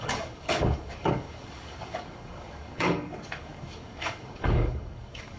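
A run of clunks and knocks as the bonnet release is worked from inside the car and the Mk4 Mondeo bonnet latch fitted to a Ford Focus Mk2 lets the bonnet pop, along with door-like closing sounds. Four knocks in all; the heaviest, a deep thump, comes about four and a half seconds in.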